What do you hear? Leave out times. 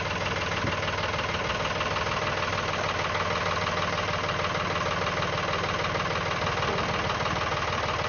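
New Holland 3930's three-cylinder diesel engine idling steadily.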